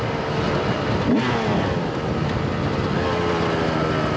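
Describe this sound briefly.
Yamaha YZ125's single-cylinder two-stroke engine running at high revs under way.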